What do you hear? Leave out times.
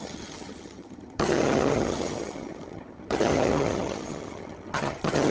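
Consumer firework barrage cake firing.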